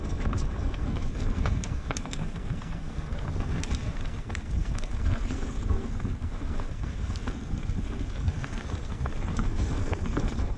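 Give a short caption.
Santa Cruz Blur cross-country mountain bike descending a rocky dirt singletrack: a steady rush of wind buffeting the camera microphone, with tyres rolling over dirt and stones and many small clicks and rattles from stones and the bike.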